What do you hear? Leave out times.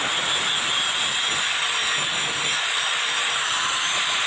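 Angle grinder with an abrasive disc grinding and sanding rust off a flat steel blade.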